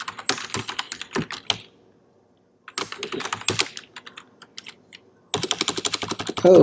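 Typing on a computer keyboard: three bursts of rapid keystrokes separated by short pauses, as commands are entered into a terminal.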